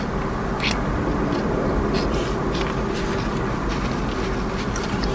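Steady low rumble of a car, heard from inside the cabin, with a few faint light clicks.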